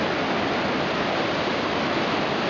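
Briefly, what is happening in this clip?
Iguazu Falls' cascades: a steady, unbroken rush of falling water that holds the same level throughout.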